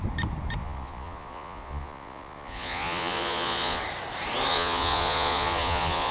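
Syma X8W quadcopter's four motors and propellers spinning up with a sudden high whine and buzz about three seconds in, the pitch dipping and rising as it lifts off and flies. Before that, only a low rumble.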